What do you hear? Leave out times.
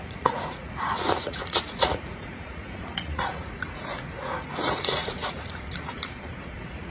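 Close-miked eating sounds: noodles being slurped, bitten and chewed in irregular bursts, with occasional clicks of chopsticks against the bowl.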